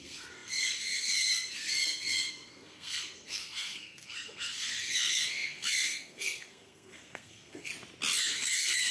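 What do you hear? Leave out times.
Sun conures calling: repeated bursts of harsh, high-pitched squawks with short pauses between them.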